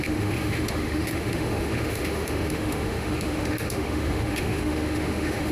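Scattered light clicks and ticks of small parts being handled as an oil pump is fitted under a Juki industrial sewing machine, over a steady low hum.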